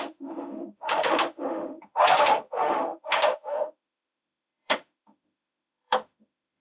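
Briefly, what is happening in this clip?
Small metal magnet balls clicking and snapping together as cubes built from them are handled and set down. The clicks are sharp and separate, several with a brief high ring.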